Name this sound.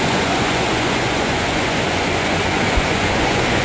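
background noise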